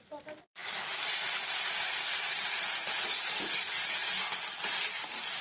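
Taro paste frying in hot oil in a kadai: a loud, steady sizzle that cuts in abruptly after a moment of silence about half a second in, with a metal spatula clinking against the pan now and then.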